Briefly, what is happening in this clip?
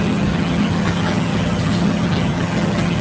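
Steady low mechanical hum with one constant droning tone, from the food court's running machinery, with a few faint clicks.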